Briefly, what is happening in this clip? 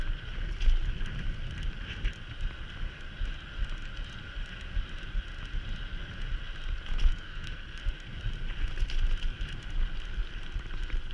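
Wind rushing over the microphone on a moving mountain bike, over a steady whir from the bike, with a few sharp knocks and rattles.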